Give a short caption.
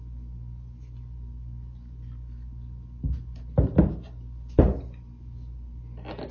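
Scattered knocks and clicks of crossbow parts and hardware being handled and fitted on a tabletop: the forearm grip, lock nuts and screws, and the bow being turned over. There are about ten of them at irregular intervals, over a steady low hum.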